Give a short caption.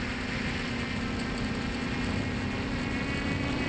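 Multirotor drone's electric motors and propellers whining steadily, heard from the drone's own onboard camera, over a constant rushing hiss.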